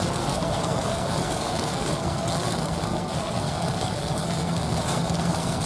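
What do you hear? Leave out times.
Steady road noise inside a Chevy driving on a rain-soaked highway: tyres on the wet road and a low engine and road drone, with rain on the windscreen.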